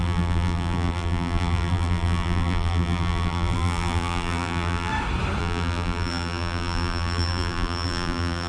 Kingston ACT, Australia - Christmas Party Train Arriving
15.12.2013 ARHS ACT ran a special Christmas party train from Canberra to Tarago and back.Here it is arriving back at Canberra station led by locomotives 4403, FL220 and 4807. The sounds of the disco carriage can be heard going past as can the generator mounted in a container as the rear of the train comes to a stand before the Zoom H4n.